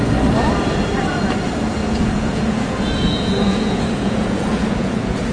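Electric low-floor tram at a platform, its running gear and motors giving a steady low rumble and hum that slowly fades. A brief high whine comes about halfway through.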